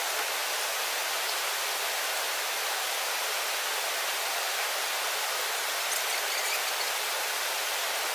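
Steady, even rush of a stream flowing through a rocky gorge, with a short knock right at the end.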